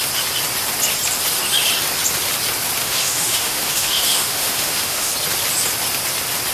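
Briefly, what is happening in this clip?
Steady rain falling, an even hiss.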